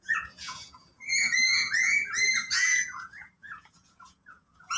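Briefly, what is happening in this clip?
Young puppies crying: many short, high-pitched whines and yelps, often overlapping, coming in busy spells with quieter gaps between them.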